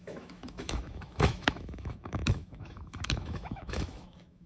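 Handling noise: fleece sweatpant fabric rustling and scraping against the phone's microphone, with irregular crackles and two louder knocks about one and a half seconds in.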